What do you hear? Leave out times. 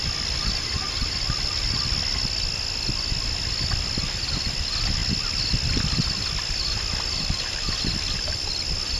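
Outdoor shoreline ambience: wind rumbling on the microphone, with a steady high-pitched whine and a few faint clicks.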